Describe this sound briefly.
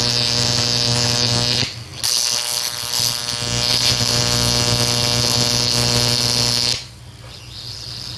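High-voltage arc from a 15 kV transformer buzzing and crackling as it burns into dry concrete mix powder, finding spots where it can connect through to the copper ground plate.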